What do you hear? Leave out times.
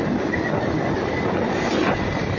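Motorcycle running at riding speed, mixed with wind rushing over the microphone, which swells in gusts.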